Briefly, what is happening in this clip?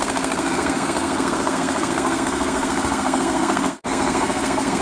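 Old single-cylinder diesel engine starting up.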